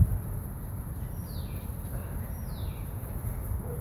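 A bird calls twice, each a quick note falling in pitch, over a steady low background rush.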